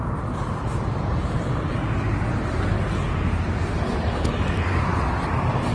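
A motor vehicle's low engine hum and road noise growing gradually louder, as if drawing closer.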